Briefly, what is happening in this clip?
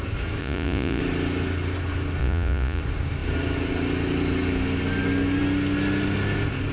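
Onboard sound of a BMW race car's engine under hard acceleration, its pitch climbing through the gears with short breaks at each upshift.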